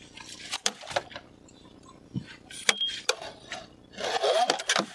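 Sharp knocks and clicks of fishing gear against an aluminum boat while a fish is being played, then a louder clatter for about a second, about four seconds in, as the landing net is picked up.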